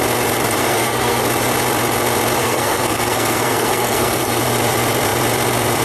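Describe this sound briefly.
Drill press turning a hole saw through quarter-inch 6061 aluminum plate: a steady motor hum with continuous cutting noise.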